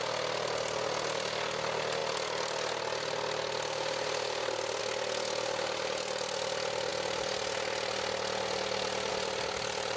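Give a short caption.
Replica Halberstadt D.IV biplane's piston engine and propeller running steadily on the ground.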